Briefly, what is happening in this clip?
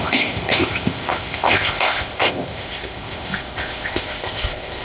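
Passenger coach wheels clicking and knocking over the rail joints as the tail of a New York & Lake Erie train rolls past and moves away.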